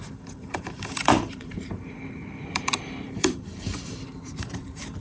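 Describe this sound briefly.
Small screwdriver turning a hard-drive bay screw in a laptop's metal bracket: scattered light clicks and scrapes.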